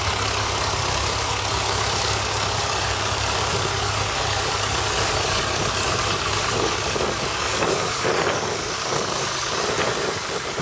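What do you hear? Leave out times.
1964 Fordson Super Major's 3.6-litre four-cylinder diesel running steadily under load while pulling a Ransomes plough.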